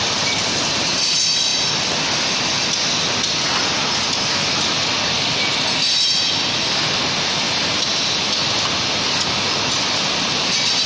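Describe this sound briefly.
Sealing machine on a packaging line running steadily, a loud continuous mechanical noise.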